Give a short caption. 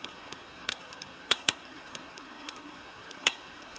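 Creek running steadily.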